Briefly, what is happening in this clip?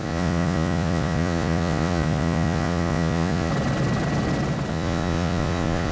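Steady rotor and engine noise of a helicopter heard from on board, with a thin steady whine above it.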